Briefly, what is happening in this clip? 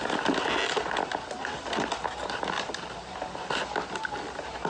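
Tape being picked and peeled off a figure's plastic packaging, with crinkling of the plastic.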